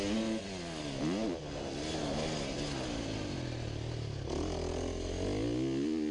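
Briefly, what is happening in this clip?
A 125cc two-stroke motocross bike's engine, heard from the rider's helmet, revving hard and falling off over and over as it is ridden around the track. Its pitch climbs and drops through the gears and on and off the throttle.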